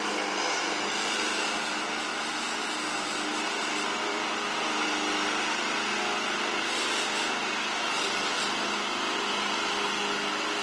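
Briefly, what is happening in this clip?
Walk-behind gasoline lawn mower running steadily while cutting grass.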